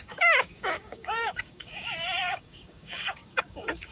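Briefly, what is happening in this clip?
Newborn puppies crying: many short, high-pitched squeaks and wavering whines one after another.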